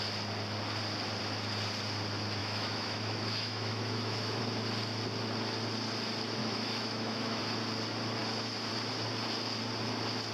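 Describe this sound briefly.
Motorboat engine running steadily at a constant pitch, over an even rush of water and wind.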